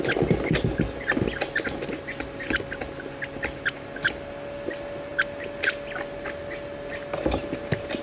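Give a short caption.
18-day-old coturnix quail chicks chittering with short, high chirps, while they shuffle, scratch and peck in wood shavings close by, making many sharp taps and clicks. A steady low hum runs underneath.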